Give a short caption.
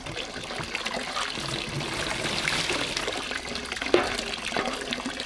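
Water splashing and sloshing in a plastic basin as a large fish is washed by hand, with many short splashes.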